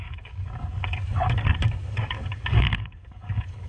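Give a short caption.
Wind buffeting the microphone in gusts, over water rushing and splashing along the hull of a small sailing dinghy sailing fast through choppy water.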